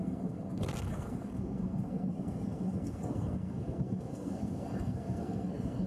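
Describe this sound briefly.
Mack work truck driving, heard from inside the cab: a loud engine drone over road rumble.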